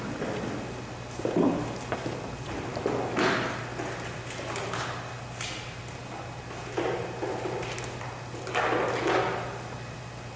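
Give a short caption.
Scattered thumps, creaks and rustles of pianists settling at a grand piano before playing: the piano bench being adjusted.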